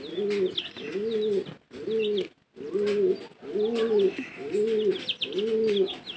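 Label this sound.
pigeon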